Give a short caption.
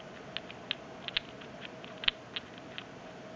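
Light, irregular small clicks and scratches of a spool pin removal tool being turned by hand on a Daiwa Steez baitcasting reel spool, driving out the spool pin.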